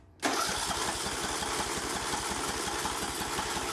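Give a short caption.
Briggs & Stratton 19.5 hp single-cylinder lawn tractor engine.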